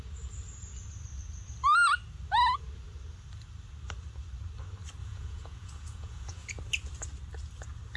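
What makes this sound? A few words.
animal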